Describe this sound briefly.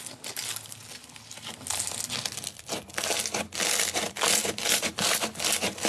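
Crunchy grain-textured slime being squeezed, pressed and pulled apart by hand, giving dense, rapid crackling and popping in long runs with two short pauses.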